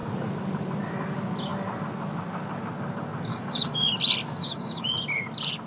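A songbird singing: one short high chirp, then a quick two-second run of high chirps and trills near the end, over a steady low background rumble.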